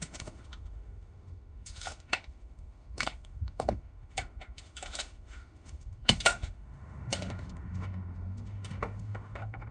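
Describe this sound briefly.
Pickaxe and shovel striking and scraping stony, rock-filled dirt.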